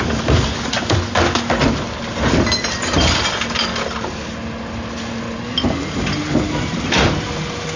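Rear-loader garbage truck dumping wheeled trash carts with its rear cart lifters: a quick run of bangs and clatters as the carts knock against the hopper and are set back down, and one more loud bang about seven seconds in. The truck's engine and hydraulics hum steadily underneath.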